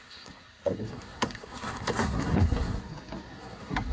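A canoe being handled as it comes off the shoulders: a series of knocks, clatters and scraping rustles of the hull, starting about a second in and busiest in the middle, with a few sharp knocks near the end.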